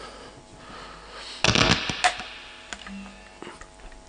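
Guitar handling noise while one guitar is set down and an electric guitar is picked up: a short clatter of knocks a little before halfway, then a single sharp click.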